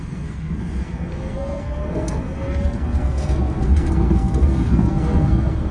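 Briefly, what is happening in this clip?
Yurikamome rubber-tyred automated guideway train pulling away from a station and accelerating.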